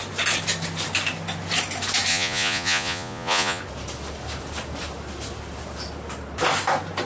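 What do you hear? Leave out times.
Scattered knocks, clicks and metallic clatter from bicycles, wheels and solar panels being moved and set down on a tiled floor, over a faint low hum.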